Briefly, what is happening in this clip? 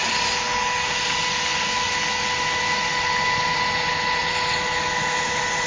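Camera drone's electric motors and propellers whining steadily on one pitch over a lower hum.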